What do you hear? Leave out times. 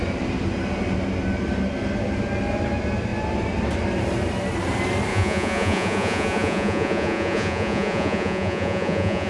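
Electric rack railway train of the Montreux–Glion–Rochers-de-Naye line running.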